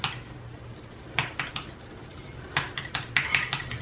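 Light taps on a small upturned plastic bottle of hair volume powder, shaking the powder out onto the hair roots. A pair of clicks at the start, three more about one and a half seconds in, and a quicker run of about six near the end.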